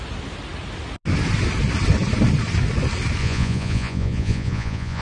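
Steady rushing noise of floodwater. About a second in it cuts out for a moment and comes back louder, with wind buffeting the microphone.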